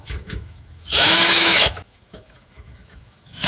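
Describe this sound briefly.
Cordless drill driving screws through a concealed hinge into a wooden cabinet door.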